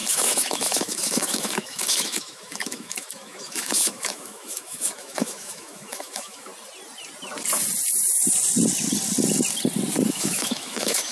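Irregular clicks and knocks from a fishing rod and reel being handled. About seven and a half seconds in comes a brief hiss that fades away.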